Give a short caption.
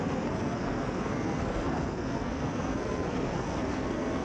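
Gas turbine of a 2000-plus horsepower river-racing jet boat running at speed, heard from the cockpit: a high turbine whine over a loud, steady rush of engine, wind and water.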